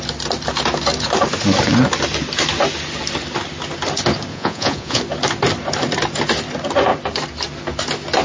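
Irregular light clicks and taps of the plastic frame and metal parts of a laser printer's fuser assembly being handled and lifted apart by hand.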